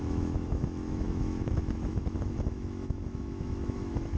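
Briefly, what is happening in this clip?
Honda Varadero 125 V-twin motorcycle engine running under way, its note rising and falling several times with the throttle and gears, over wind rumble on the microphone.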